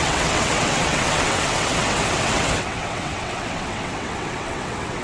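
Water rushing over a dam's overflow spillway: a steady, even rush of whitewater. It drops a little in level about two and a half seconds in.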